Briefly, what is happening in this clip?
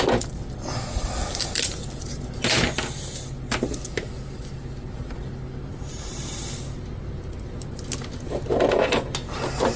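Small parts and tools being handled on a workbench: three sharp knocks or clicks.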